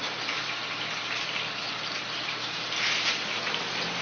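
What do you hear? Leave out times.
Oyster fritters deep-frying in a large pan of hot oil.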